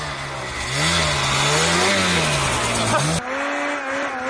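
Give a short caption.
Snowmobile engine revving.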